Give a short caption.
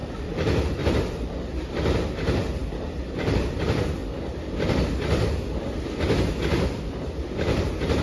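Amtrak Auto Train's enclosed auto-carrier cars rolling past at speed: a steady low rumble with the steel wheels clacking in a regular repeating rhythm over the rails.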